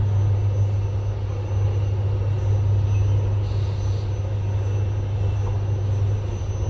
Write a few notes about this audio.
Ignition of a 65 MW electric arc furnace melting scrap into steel at Thy Marcinelle. Binaural. Zoom H2 with OKM ear mics.